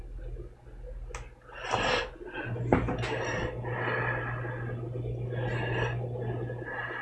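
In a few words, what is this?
breathing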